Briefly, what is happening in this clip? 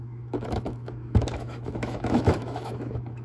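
Light rustling and small clicks of a clear plastic packaging tray being handled as robot-kit parts are lifted out of a cardboard box, over a steady low hum.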